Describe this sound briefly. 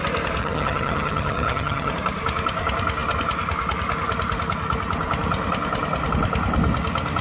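Kubota tractor's diesel engine running steadily while plowing.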